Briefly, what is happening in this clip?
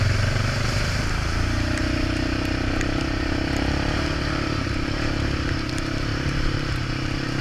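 Off-road vehicle engine running under way along a muddy trail, its pitch rising and falling with the throttle.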